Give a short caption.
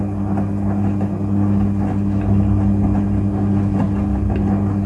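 Front-loading washing machine running its wash cycle. The motor hums steadily as the drum turns the wet laundry, with a few sharp clicks from the tumbling load.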